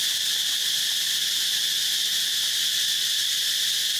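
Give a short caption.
Steady, shrill drone of a dense insect chorus, even and unbroken.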